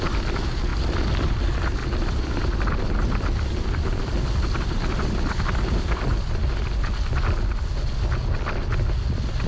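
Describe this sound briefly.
Steady low rumble with wind noise buffeting the microphone.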